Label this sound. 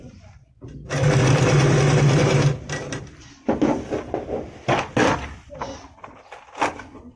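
sewing machine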